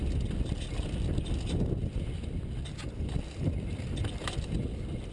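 Mountain bike riding fast down a loose dirt trail: wind rumbling over the microphone along with tyre and drivetrain rattle, with a few sharp clacks as the bike hits bumps.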